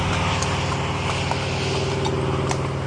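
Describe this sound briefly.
Hooves of several walking horses clip-clopping on pavement.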